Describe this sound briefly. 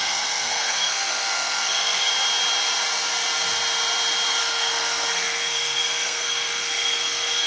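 Hot-air brush (hair dryer brush) running steadily: a rush of blown air with a thin high whine and a lower hum, with a few soft knocks as it is handled.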